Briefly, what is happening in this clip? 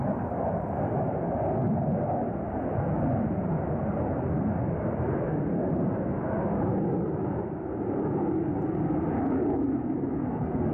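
Lockheed Martin F-35 Lightning II's single Pratt & Whitney F135 afterburning turbofan, heard from the ground as a steady, loud jet rumble while the fighter manoeuvres hard overhead.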